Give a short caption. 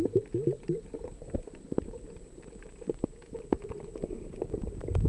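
Muffled underwater noise from a camera below the surface.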